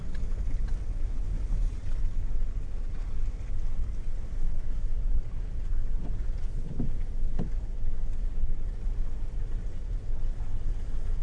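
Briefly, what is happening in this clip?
A car driving slowly over snowy pavement, heard from inside the car: a steady low rumble of engine and tyres.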